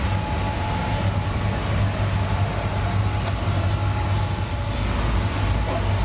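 Steady low mechanical rumble with a constant hum, unbroken throughout.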